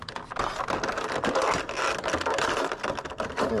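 Clear plastic packaging tray crinkling and crackling in quick irregular clicks as a vinyl figure is worked out of it by hand.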